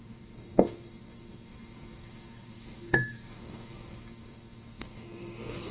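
Glass tea mugs and a glass teapot knocked and set down on a table: a few light knocks, one about three seconds in giving a short ringing glass clink.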